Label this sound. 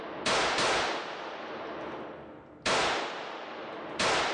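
pistol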